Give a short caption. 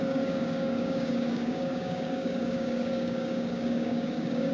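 Tugboat's diesel engine running steadily under load while pushing a barge: an even, unchanging drone.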